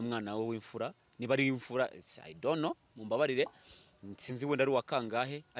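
Crickets chirring in a steady, unbroken high-pitched drone beneath a man's talking.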